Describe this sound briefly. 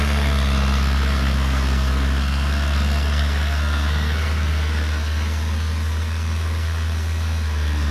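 Heavy diesel engine of earthmoving machinery running steadily.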